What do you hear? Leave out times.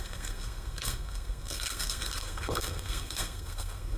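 Clear plastic wrap crinkling as it is peeled by hand off a resin figure's arm joint, with several sharp crackles.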